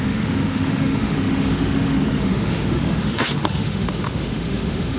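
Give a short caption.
Steady outdoor background noise, mostly a low rumble, with a few faint clicks.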